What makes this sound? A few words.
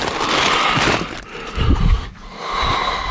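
plastic bags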